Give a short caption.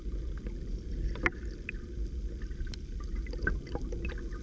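Lake water heard through a camera held underwater: a muffled, steady low rumble of water moving past the camera, with many scattered sharp clicks and bubbling.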